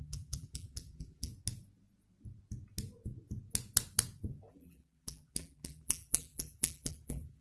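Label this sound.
glass vial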